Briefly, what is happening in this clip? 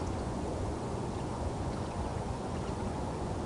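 Steady low hum of distant road traffic, with a few faint short sounds now and then.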